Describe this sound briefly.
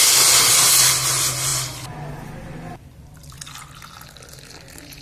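Water poured from a jug into an aluminium cooking pot.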